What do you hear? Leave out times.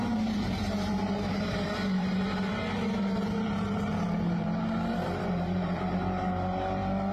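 Rallycross race car engines running hard past the track, several at once, their pitch climbing as they accelerate and dropping back at each gear change.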